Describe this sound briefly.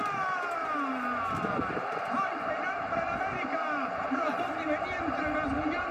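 Televised football match audio playing: overlapping voices over a steady stadium crowd noise.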